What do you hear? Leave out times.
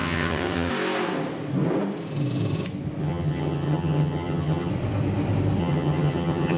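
Ford 347 stroker small-block V8 running under load on an engine dyno.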